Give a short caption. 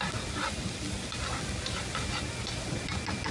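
A metal spoon stirring and clicking against a stainless steel frying pan as chopped onion, garlic and bell peppers fry in olive oil, with a low sizzle underneath. The clicks come irregularly.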